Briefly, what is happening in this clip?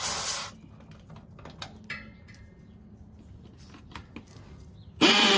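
Cordless drill running in bursts.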